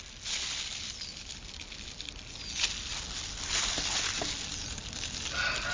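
A rooster crowing, one long call starting about five seconds in, over a steady background hiss with a few faint short bird chirps.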